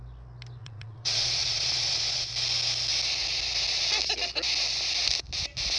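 A few faint clicks, then a handheld spirit box (an FM radio scanning device) switches into loud, steady static hiss about a second in. The hiss is broken by a couple of brief gaps and a short snatch of sound from a passing station as it sweeps.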